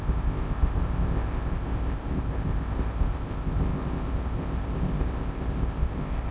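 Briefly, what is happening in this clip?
Ducati Monster motorcycle running steadily at highway speed, a little over 70 mph, its engine drone mixed with wind rush.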